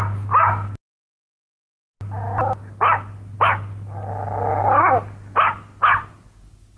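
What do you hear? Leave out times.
Dog barking: a quick run of about five short, sharp barks.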